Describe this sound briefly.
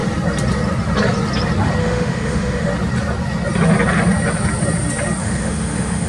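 Doosan hydraulic excavator's diesel engine running steadily under load.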